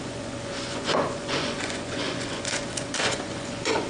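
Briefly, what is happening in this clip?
A knife halving chocolate-coated marshmallow treats on a wooden cutting board.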